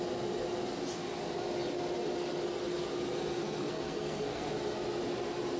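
Steady machine hum holding one constant pitch, with no breaks or strikes.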